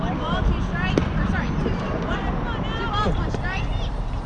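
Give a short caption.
Distant voices of softball players and spectators chattering and calling across the field, high-pitched and indistinct.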